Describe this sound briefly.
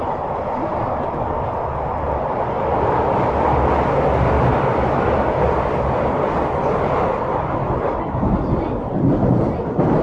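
Kyoto Municipal Subway Tozai Line 50 series train running through the tunnel, heard from inside the car.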